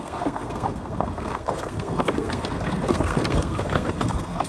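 Mahindra TUV300 driving over a rocky dirt track: its tyres crunch and crack over loose stones in many short clicks, over the low rumble of its diesel engine and the road.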